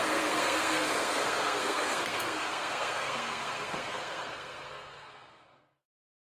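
RIDGID 535 pipe threader's universal electric motor running steadily, with a sharp metallic click about two seconds in. The sound then fades away to nothing.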